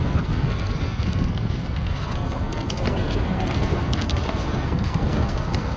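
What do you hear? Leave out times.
Wind buffeting an action camera's microphone: a loud, steady low rumble with scattered crackles.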